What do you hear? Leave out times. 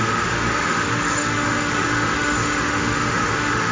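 Juvenile red-bellied woodpecker calling for its parent.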